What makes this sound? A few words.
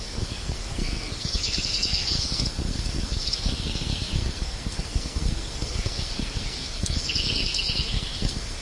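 bird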